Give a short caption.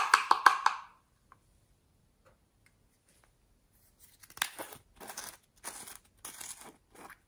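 Small plastic slime containers being handled and opened by hand.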